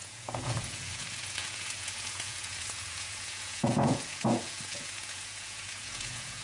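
Oil sizzling steadily in a pan of fried onion and ginger-garlic as boiled potatoes and peas go in, with a few knocks, the loudest two just after three and a half seconds in.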